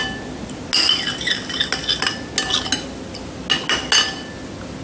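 Metal spoon stirring a liquid sauce in a ceramic bowl, clinking and scraping against its sides in irregular strokes, with the sharpest clinks about a second in and a quick run of them near four seconds.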